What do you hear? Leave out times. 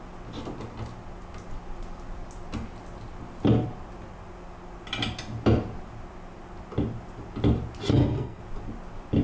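Screwdriver clicking, scraping and clinking against the finned aluminium casing and wiring terminals of a Bose 5-channel car amplifier as its wires are worked loose, in irregular sharp metal knocks over a faint steady low hum.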